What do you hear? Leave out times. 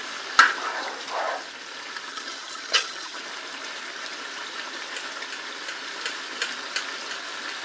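Chicken sizzling steadily in a pot, with a few sharp spoon knocks and a short scrape as ground masala paste is added.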